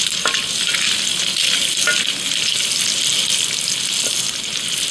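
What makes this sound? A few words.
frying bacon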